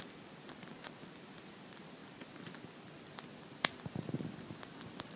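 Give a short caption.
Small bat chewing a mealworm: irregular faint wet clicks and smacks.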